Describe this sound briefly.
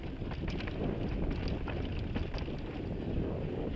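Wind rushing over an action camera's microphone while a mountain bike descends a dirt trail, with the rumble of knobby tyres on dirt and scattered clicks and rattles from the bike over bumps.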